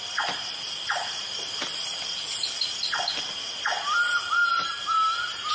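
Night rainforest ambience: a steady high drone of crickets and other insects, with a few short falling calls and, from about three and a half seconds in, a thin wavering call.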